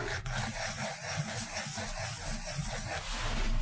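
Graphite pencil rubbing and scratching on sketchbook paper, faint and steady, as loose repeated strokes rough in a large oval.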